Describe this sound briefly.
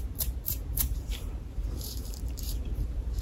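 Fingernails scratching a scalp thick with dandruff flakes, close to the microphone.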